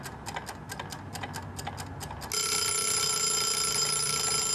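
Chicken-shaped wind-up kitchen timer ticking quickly and evenly, then its bell starting to ring continuously about halfway through as the dial reaches zero: the timer going off to signal time is up.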